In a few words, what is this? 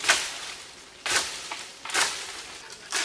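branches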